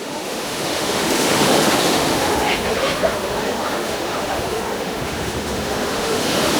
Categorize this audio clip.
Soundscapes > Urban